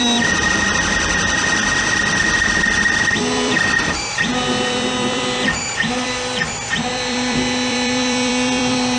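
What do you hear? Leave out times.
Creality FDM 3D printer printing.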